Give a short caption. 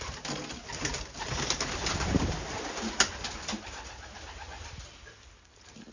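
Domestic pigeons in a loft.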